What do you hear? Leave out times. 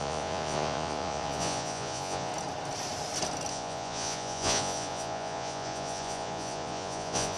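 Scania L94UB Wright Solar single-deck bus under way, heard from inside the saloon: the engine and driveline drone with a steady wavering whine, and frequent short rattles and knocks come from the body and fittings.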